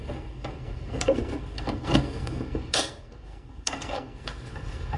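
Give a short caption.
Needle-nose pliers clicking and scraping against the plastic frame of a microwave oven door as it is pried apart to free the door spring. There are irregular sharp clicks and knocks.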